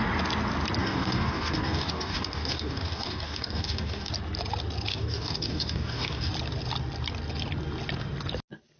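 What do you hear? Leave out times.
Water trickling from a plastic bottle into a large dog's open mouth while the dog laps and gulps at the stream, with many small wet tongue clicks.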